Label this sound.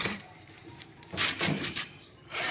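cordless drill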